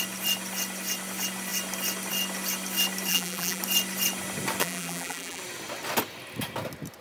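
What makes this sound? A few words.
lathe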